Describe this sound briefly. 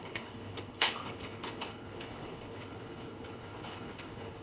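African grey parrot's beak clicking and knocking on a hanging wooden toy block: a few sharp, irregular clicks.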